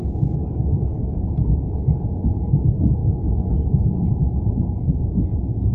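Passenger train in motion, heard from inside the carriage: a steady low rumble of the wheels running on the rails.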